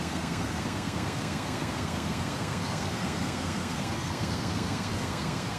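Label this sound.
stream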